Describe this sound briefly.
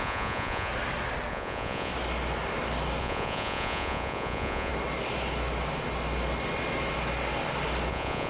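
Airliner jet engines running, a steady noise with several engine tones.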